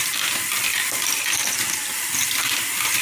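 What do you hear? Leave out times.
LEGO Great Ball Contraption module running: plastic balls clatter as they drop into cups and are passed along, over an unbroken run of plastic clicks and ratcheting from its motor-driven mechanisms.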